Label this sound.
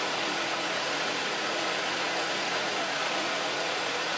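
blender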